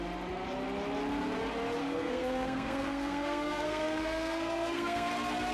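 Ferrari F12 Berlinetta's V12 at full throttle through a Fabspeed stainless steel performance exhaust during a chassis dyno pull, its note climbing steadily as the revs build.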